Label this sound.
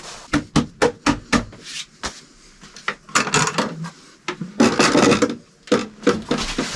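cordless drill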